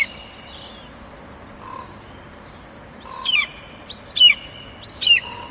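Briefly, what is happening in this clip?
Eagle calling.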